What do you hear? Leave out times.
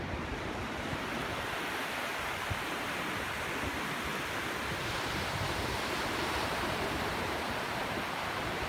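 Ocean surf: small waves breaking and washing up the sand close by, a steady rushing hiss with no pause.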